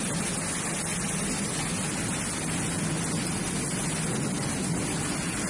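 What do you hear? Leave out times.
Steady rush of a heavy rainstorm, rain and wind together, with wind buffeting the microphone.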